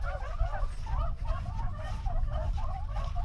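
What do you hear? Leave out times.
A pack of beagles baying in full cry, many hound voices overlapping continuously, as they run a rabbit's track.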